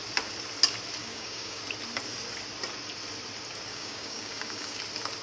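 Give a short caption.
Breadcrumb-coated pizza rolls deep-frying in oil over a medium-low flame: a steady bubbling sizzle.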